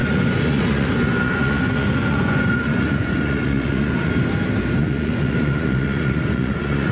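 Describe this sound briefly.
Heavy diesel engines of a line of LiuGong road rollers running steadily, a continuous low rumble with a thin, steady high whine over it.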